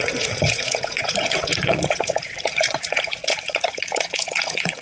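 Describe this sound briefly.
Water sloshing and bubbling heard underwater as a person swims, in irregular surges.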